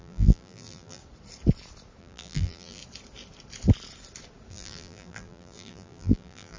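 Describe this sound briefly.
Hands handling small plastic makeup pots and a ceramic dish of red glitter make sparse light knocks and clicks.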